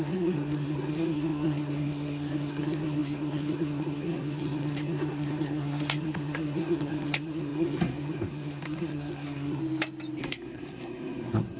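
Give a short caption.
Cabin sound of an Airbus A320 taxiing after landing, heard from a window seat over the wing: a steady engine and cabin hum with scattered small clicks and rattles.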